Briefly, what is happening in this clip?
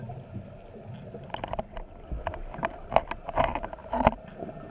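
Scuba diver's breathing heard underwater through the camera housing.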